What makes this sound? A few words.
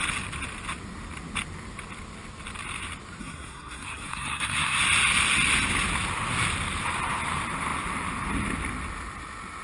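wind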